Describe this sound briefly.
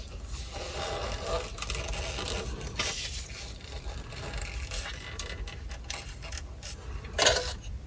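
Hands handling a LEGO plastic model plane.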